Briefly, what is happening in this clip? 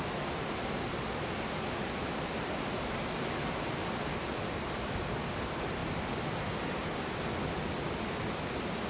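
Ocean surf from a big swell, heard as a steady, even rush with no separate wave crashes standing out.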